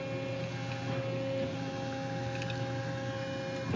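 Hydraulic press running: a steady hum with a held whine, joined by a second higher tone about a second in, that cuts off with a click just before the end.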